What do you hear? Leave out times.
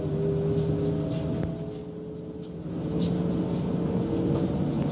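City bus engine and drivetrain heard from inside the bus, with whines that rise in pitch as the bus picks up speed.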